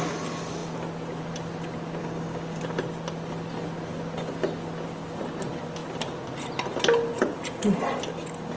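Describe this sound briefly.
A few light clicks and knocks.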